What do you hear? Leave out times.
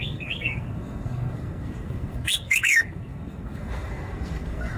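Red-whiskered bulbul singing short, loud, whistled phrases that fall in pitch.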